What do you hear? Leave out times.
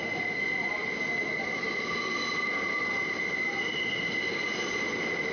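An R160 subway train approaching through the tunnel and pulling into the station.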